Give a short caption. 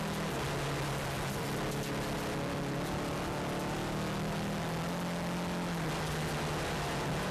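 VW Beetle rally car's engine pulling hard at speed on a gravel stage.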